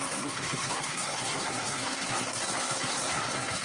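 Portable concrete mixer running steadily, its small engine driving the turning drum.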